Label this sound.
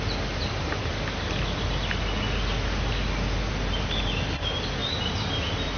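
outdoor ambience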